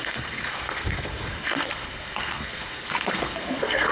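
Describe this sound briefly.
Kayak paddle strokes.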